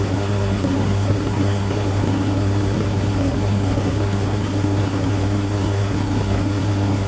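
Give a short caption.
A steady low mechanical hum, unchanging throughout.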